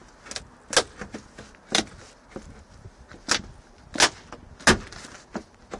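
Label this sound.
footsteps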